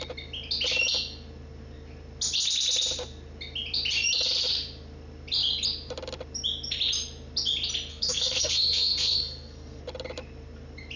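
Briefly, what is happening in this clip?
Goldfinch singing.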